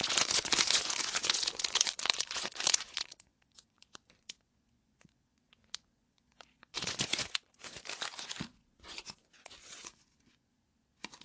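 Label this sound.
plastic wrapper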